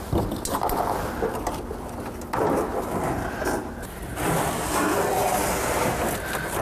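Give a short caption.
The minivan's cardboard-backed headliner board being worked down and out of the van by hand: irregular rubbing and scraping of the board against the roof and interior trim, with scattered clicks and knocks.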